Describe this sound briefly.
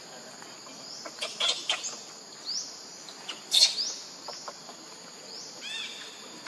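Insects droning steadily at a high pitch.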